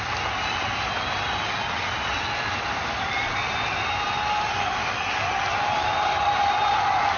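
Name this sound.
background voices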